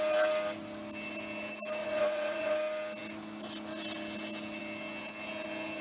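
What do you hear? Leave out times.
Turning tool cutting the spinning madrone bottom of a wood-and-resin bowl on a wood lathe, a scraping cut over the steady hum of the lathe.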